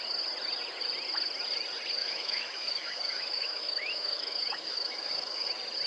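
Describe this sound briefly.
Night-insect chorus: a continuous high trill from many insects, with a dense scatter of shorter chirps and clicks beneath it.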